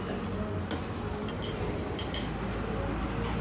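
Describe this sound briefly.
Steady roadside traffic noise, with a vehicle passing and fading as it begins. Over it come a few light clinks of metal spoons on plates.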